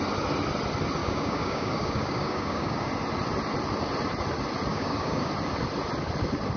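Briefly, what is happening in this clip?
Caterpillar 320D hydraulic excavator's C6.4 diesel engine running under load while the machine works its hydraulics loading soil into a dump truck.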